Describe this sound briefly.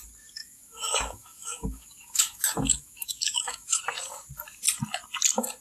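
Close-miked slurping and chewing of chicken noodles in broth (mie ayam), with many short sharp clicks throughout.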